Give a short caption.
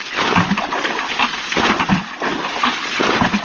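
Water splashing and sloshing as a plastic bucket is dipped again and again into a shallow stream pool and its water is flung out, bailing the dammed pool dry.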